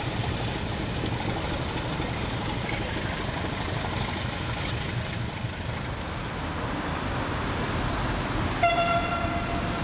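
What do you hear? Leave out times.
Class 749 diesel locomotive running steadily.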